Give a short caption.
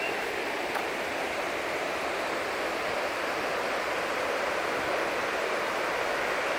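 Steady rush of flowing water, growing slightly louder.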